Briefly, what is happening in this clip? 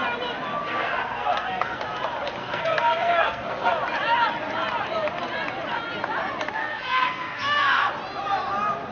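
Track-side spectators shouting and cheering runners on. Many raised voices overlap in short, high-pitched yells.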